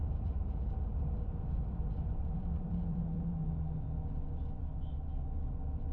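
Inside a city bus on the move: steady engine and road rumble with a constant mechanical hum. A lower drone swells briefly about three seconds in.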